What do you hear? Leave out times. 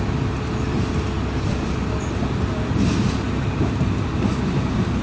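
Diesel multiple unit heard from inside the passenger coach while under way: a steady low rumble of engine and running gear, with a few sharp clicks. A steady hum sounds through the first two-thirds.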